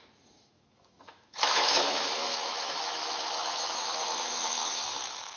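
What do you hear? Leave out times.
Milwaukee cordless battery ratchet with a 13 mm socket spinning bolts out.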